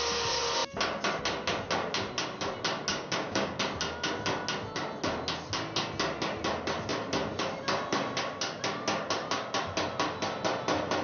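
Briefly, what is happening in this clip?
Belt file running steadily as it grinds down a weld seam on a metal car body panel.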